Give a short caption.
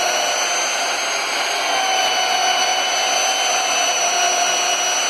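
Electric hand drill mounted in a homemade drill press stand, switched on and running steadily as it drills into a steel plate. Its motor whine shifts in pitch a few times.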